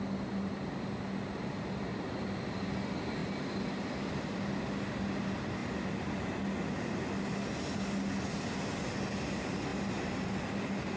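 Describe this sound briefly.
E7 series Shinkansen pulling out of the station and gathering speed as its cars roll past close by. A steady rumble of wheels and running gear sits under a motor whine that rises slowly as the train speeds up.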